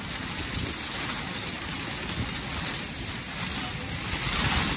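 Heavy rain and hail driven by strong thunderstorm winds: a steady rush of noise that gets louder about four and a half seconds in.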